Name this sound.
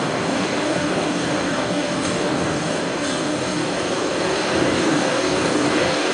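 lathe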